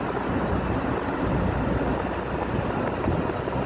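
Steady road noise from a car driving in traffic, a continuous rumble with wind rushing over the microphone.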